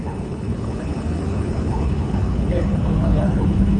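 Steady low rumble of airport background noise, slowly growing louder, with a low steady hum coming in about halfway through.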